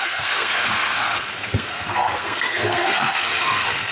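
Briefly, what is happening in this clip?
Cumin seeds sizzling in hot oil in a kadai.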